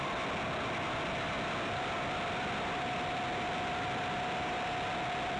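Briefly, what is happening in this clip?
Small two-stroke engine of a motorized bicycle running loud and steady at cruising revs under way, its pitch wavering slightly as the throttle changes.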